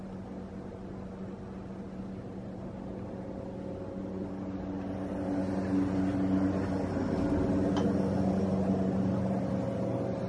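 A steady low hum made of several held tones, growing gradually louder, with a single faint click about seven and a half seconds in.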